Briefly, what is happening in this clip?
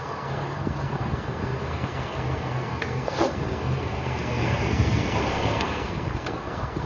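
Wooden spatula stirring and scraping a mix of browned venison and chopped vegetables in a cast iron Dutch oven, faint and irregular.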